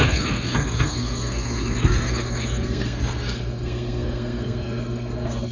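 A steady mechanical hum with a loud hiss over it; the hiss drops away about three seconds in, leaving the hum.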